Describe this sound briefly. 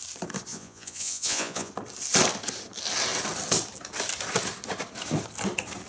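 Cardboard toy box being opened by hand.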